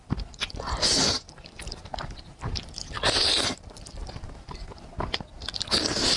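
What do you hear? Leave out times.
Close-miked slurping of long sauce-coated noodles.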